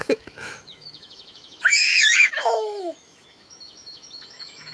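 Birds chirping in the background. About two seconds in comes a brief, louder high voice sound that falls in pitch.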